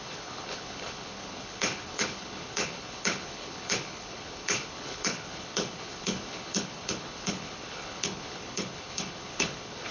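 A small pointed tool clicking over the threads of a wood lathe's headstock spindle, one sharp click per thread as the threads per inch are counted: about sixteen clicks, roughly two a second, growing fainter toward the end.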